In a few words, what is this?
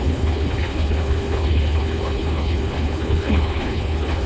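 room hum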